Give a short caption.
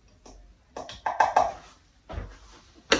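Scattered light knocks and clinks of kitchen handling: a glass blender jar being capped and an oil bottle set down on a stone countertop.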